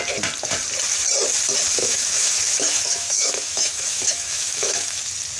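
Chopped chillies and garlic sizzling in hot oil in a metal wok, under a steady hiss. A metal spoon scrapes and knocks against the wok in quick, irregular stirring strokes.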